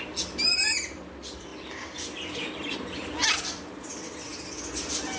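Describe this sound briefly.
Rainbow lorikeets giving short, shrill calls, about a dozen spread through, some sliding down in pitch, over a steady low hum.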